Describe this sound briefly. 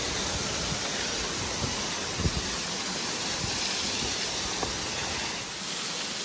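Meoto-daki, a twin waterfall about 17 m high, pouring onto rocks: a steady rush of falling water.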